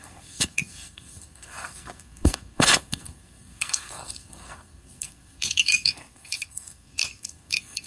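Small plastic toy food pieces clicking and clacking as they are handled and set into a plastic toy refrigerator: scattered light taps, two louder knocks about two seconds in, and a quick run of clicks near the end.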